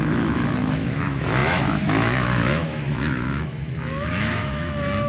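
Motocross dirt bike engines revving and running on the track, several at once, their pitch rising and falling. A steadier whine holds from about three and a half seconds in and drops in pitch near the end.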